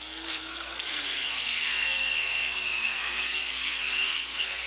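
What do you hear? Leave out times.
Angle grinder with a hoof-trimming disc grinding horn off a horse's hoof.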